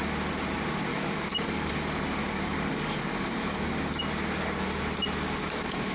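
Steady low hum of room machinery under a constant background noise, with a few faint short ticks.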